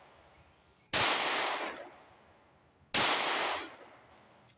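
Two 9mm pistol shots from a Walther PPQ SC subcompact, about two seconds apart, each ringing out and fading over about a second. A few faint ticks follow the second shot.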